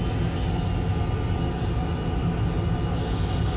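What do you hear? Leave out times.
Hot air rework station blowing on a laptop motherboard to solder a new power MOSFET onto its pads.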